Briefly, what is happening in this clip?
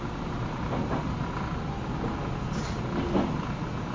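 Inside an electric train pulling away.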